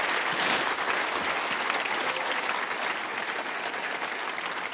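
Audience applauding, a dense clatter of many hands clapping that slowly thins toward the end.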